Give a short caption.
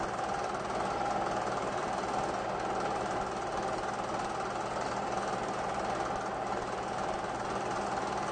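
A film projector running steadily: an even mechanical clatter over a low hum.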